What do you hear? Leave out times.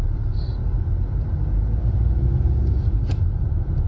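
Steady low rumble of a car driving through city streets, engine and tyre noise.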